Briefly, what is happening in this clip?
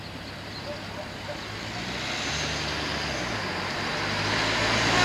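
Cars driving over a rural level crossing.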